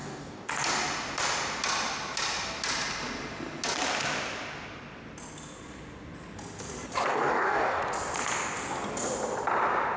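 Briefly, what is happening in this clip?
Electro-mechanical baboon automaton at work: a run of sharp knocks with short ringing pings, as wooden cups are moved and set down on a wooden table.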